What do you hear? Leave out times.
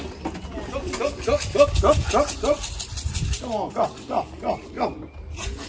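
Domestic pigeons cooing again and again in short phrases.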